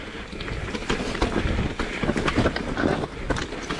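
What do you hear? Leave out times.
Mountain bike descending a rough trail: a steady, loud rattle and clatter of the bike over the ground, with tyre noise on the dirt.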